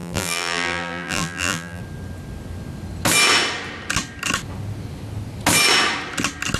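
Daystate Delta Wolf PCP air rifle firing three shots about two and a half seconds apart. Each shot is a sharp crack that rings away over about a second and is followed by two quick clicks.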